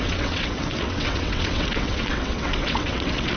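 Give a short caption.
Steady heavy rain, with dense drops pattering and an intermittent low rumble of distant thunder.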